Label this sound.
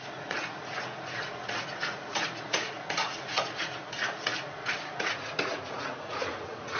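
ladle and pot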